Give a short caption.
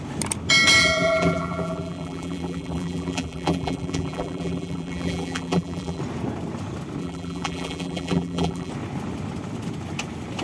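Fishing boat's engine running steadily, driving a deck winch that winds in rope, with irregular knocks and clicks.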